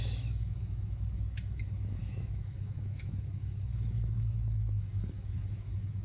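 Steady low hum of the car, heard inside the cabin, swelling slightly about four seconds in, with a few faint clicks about one and a half and three seconds in.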